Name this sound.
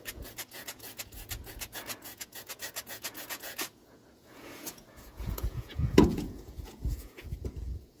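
spray bottle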